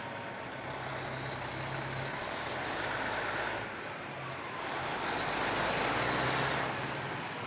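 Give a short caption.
Road traffic: several vehicles driving past close by one after another, each one's tyre and engine noise swelling and fading.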